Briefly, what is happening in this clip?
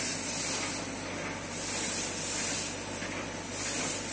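Toilet paper and kitchen towel converting line running.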